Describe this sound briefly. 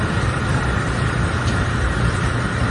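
Steady low engine rumble with a faint constant whine above it.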